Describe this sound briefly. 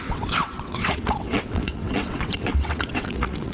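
A person crunching and chewing Korean turtle chips, a crisp corn-style snack, close to the microphone: an uneven run of sharp crunches with chewing between them.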